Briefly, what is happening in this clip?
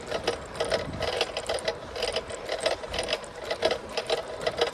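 Bicycle ticking and rattling rapidly in a fast, even buzz as it rolls along at speed.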